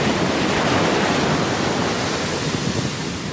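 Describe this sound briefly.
Ocean surf: waves breaking and washing up a sandy beach.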